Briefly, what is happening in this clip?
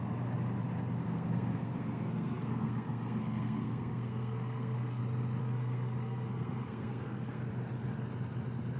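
Rice combine harvester's diesel engine running steadily under load.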